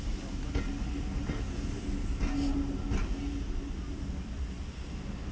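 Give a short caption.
Carriages of the steam-hauled Jacobite train rolling past on departure.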